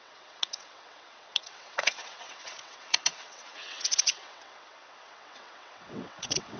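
Hand wire pliers clicking and snipping on electrical wire: single sharp clicks about a second apart, then a quick cluster of clicks about four seconds in, and a few duller knocks near the end.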